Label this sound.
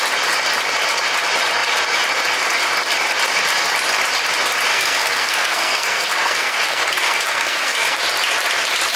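applause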